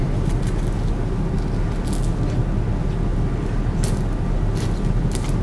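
Soft rustling and crinkling of paper and a dry wipe being folded by hand, a few brief crackles over a steady low room hum, with one sharper crackle about two-thirds of the way through.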